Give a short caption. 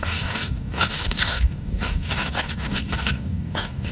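Irregular scraping and crackling clicks as a large green leaf is pressed and handled over a small tin-can stove, over a steady low rumble.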